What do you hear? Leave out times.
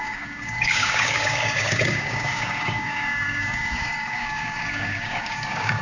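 An electric vertical juicer's motor runs with a steady hum.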